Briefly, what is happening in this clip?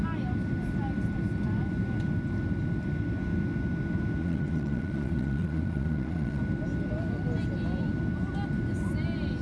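Cabin noise of a Boeing 737-800 on final approach: a steady low rumble of its CFM56 turbofan engines and rushing air, with a thin steady whine over it.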